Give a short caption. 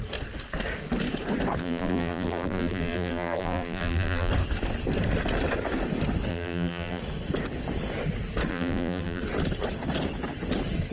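Mountain bike descending a rough trail at speed: tyres crunching over dirt and rock, with the bike clattering and knocking over bumps throughout.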